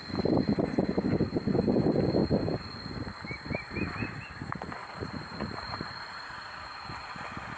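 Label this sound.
outdoor ambience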